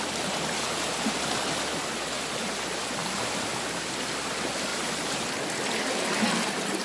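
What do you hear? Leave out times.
Fast-flowing river rushing over shallow rapids: a steady wash of water that swells and eases a little.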